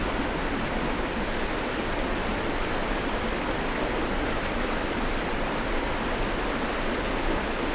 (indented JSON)
{
  "date": "2022-04-13 19:13:00",
  "description": "Sounds of the Gulpha Gorge Campground inside Hot Springs National Park. Gulpha Creek behind the campsite is heard as well as some road traffic, campground noises, and some sirens.\nRecorded with a Zoom H5",
  "latitude": "34.52",
  "longitude": "-93.04",
  "altitude": "175",
  "timezone": "America/Chicago"
}